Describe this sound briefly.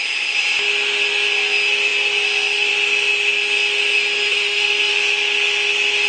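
Radial arm saw switched on.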